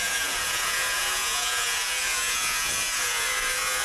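Battery-powered power tool running steadily under load, boring or driving a fastener into a wooden log post through a steel strap, with a rattling mechanical sound.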